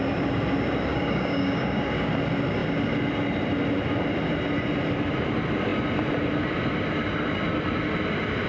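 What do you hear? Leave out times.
Container freight train's wagons rolling steadily past: a continuous rumble of wheels on rail, with thin steady whining tones from the wheels over it.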